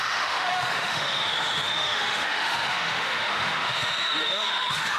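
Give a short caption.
Indoor volleyball play in a large gym: many voices of players and spectators calling and chattering, with thuds of ball contacts and brief high squeaks of athletic shoes on the court floor, recurring several times.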